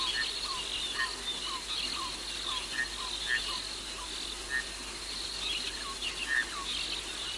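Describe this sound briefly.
Night chorus of insects, with crickets chirping continuously and high.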